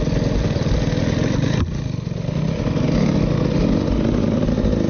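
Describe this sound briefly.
KTM 300 XC-W two-stroke dirt bike engine running under load on a trail ride, its pitch rising and falling with the throttle.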